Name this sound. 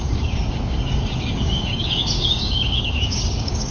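bird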